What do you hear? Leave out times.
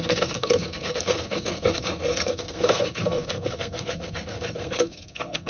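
Scraping of hard PVC plastic as the edge of a small drilled hole in the pipe wall is cut into a chamfer.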